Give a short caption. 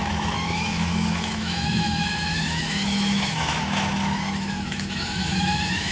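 Small electric motor and plastic gears of a toy remote-control car whirring, the whine rising and falling over and over as the car speeds up and slows down.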